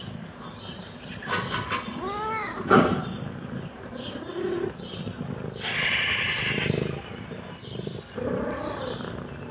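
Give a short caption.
Domestic cat meowing a few times, short rising-and-falling meows.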